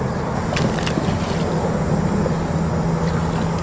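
A hooked largemouth bass thrashing and splashing at the water surface, with two sharp splashes about a second in, over a steady rushing noise and a low hum.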